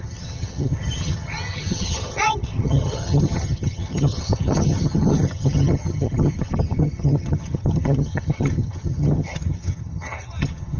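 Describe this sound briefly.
Footsteps and the bumps and rustle of a handheld phone being carried while walking, an uneven run of knocks. Indistinct voices come in faintly.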